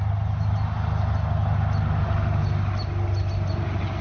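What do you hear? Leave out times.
A steady low drone, like a motor running.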